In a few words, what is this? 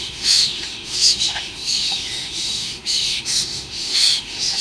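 starling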